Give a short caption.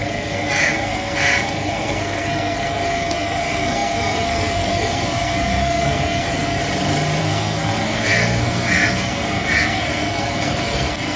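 Steady hum of a running engine nearby.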